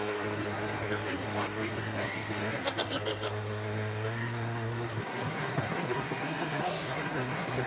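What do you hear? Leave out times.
Blendtec blender motor running loud and steady at high speed, churning a thick mix.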